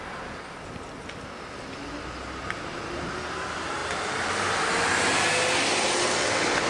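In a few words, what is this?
bus engine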